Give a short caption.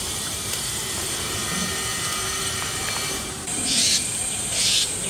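Hand pruning shears snipping a dragon fruit stem.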